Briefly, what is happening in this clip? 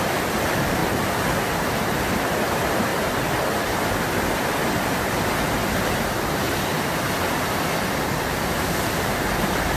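Fast river water rushing steadily through a standing river wave, with continuous churning whitewater.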